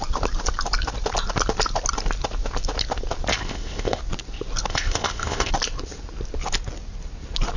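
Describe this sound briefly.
Close-miked eating sounds.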